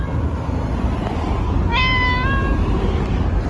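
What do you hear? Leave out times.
Long-haired cat meowing repeatedly.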